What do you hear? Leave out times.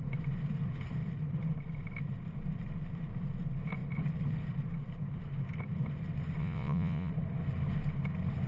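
Steady low rumble of airflow buffeting the microphone of a camera mounted on a hang glider in flight, with a few brief sharp knocks.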